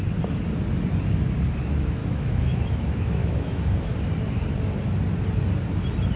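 Steady outdoor background noise, mostly a low rumble, with faint insect chirping.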